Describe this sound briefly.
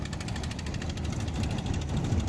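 A motorboat engine running steadily and loudly, a continuous low chugging with a fast even beat.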